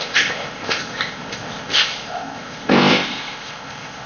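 Hard hardware being handled: a few light clicks and knocks, then, about three seconds in, one loud thud with a short ringing tail.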